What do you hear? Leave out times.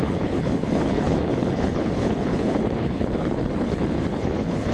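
Steady low rumble of a vehicle moving over rough grassland, picked up by a camera mounted on its roof, with wind buffeting the microphone.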